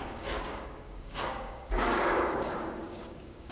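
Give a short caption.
Knocks on the top of a rusty steel drum as a chalk and a metal triangle square are set down and shifted on it.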